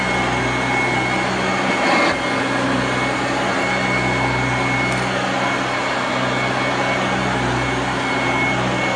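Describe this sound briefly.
Fakir 350 softbag upright vacuum cleaner running, with a steady motor hum and a constant high whine, as it is pushed back and forth over carpet.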